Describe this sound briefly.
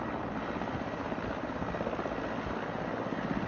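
Mi-8 helicopters running their turbines and main rotors at close range, one lifting off and hovering in blown snow. The sound is a steady, loud engine and rotor noise with a faint high turbine whine.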